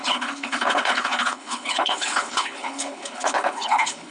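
Steel hand trowel scraping and chopping through a damp sand-cement mortar bed, in several runs of quick, gritty scrapes and metallic clinks as the bed is spread for a granite floor slab.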